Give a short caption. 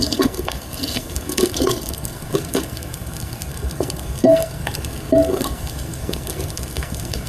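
A spoon knocks and clinks against a dish while mixing. The sharp strikes come in irregular clusters, each ringing briefly at the same pitch, with quieter stirring between them.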